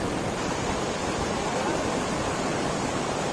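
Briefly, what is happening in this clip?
Rushing water of a rocky mountain stream's rapids and a waterfall.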